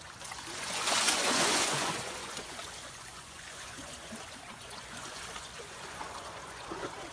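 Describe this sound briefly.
Small sea waves lapping and washing among rocks at the shoreline.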